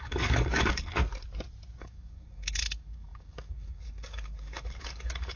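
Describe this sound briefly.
Hands rummaging and handling things.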